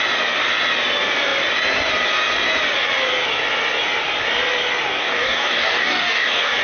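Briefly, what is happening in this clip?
Handheld electric polisher with a foam pad buffing the painted steel-and-aluminium-era motorcycle fuel tank with polish, its motor running steadily with a whine that wavers slightly in pitch as the pad bears on the paint.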